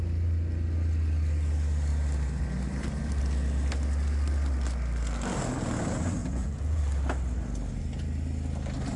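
Side-by-side engine running steadily while the machine creeps through brush. Its note changes about halfway through, and there is crackling and a few sharp snaps as sticks and brush are crushed under the tyres.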